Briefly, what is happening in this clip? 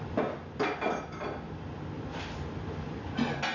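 Metal kitchen clatter.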